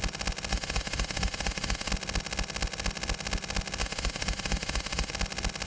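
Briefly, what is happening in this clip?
Harsh experimental noise soundtrack: a fast, even pulse of metallic clicks and rattling with a steady high whine over it, cutting in abruptly after a woodwind-like passage.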